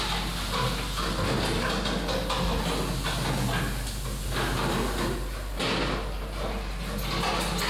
Bastendorf, Tandel, Luxemburg - Bastendorf, bio nursery
Innerhalb einer Arbeitshalle der Bio Gärtnerei "am gärtchen". Die Klänge von Menschen die Gemüse putzen und Transportboxen reinigen.
Inside a working hall of the bio nursery "am gärtchen". The sounds of people washing vegetables and cleaning transport boxes while talking.
7 August, 11:40